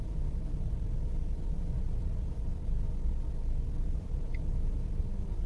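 Steady low background rumble inside the van's cab, with the engine not running, and one faint tick near the end.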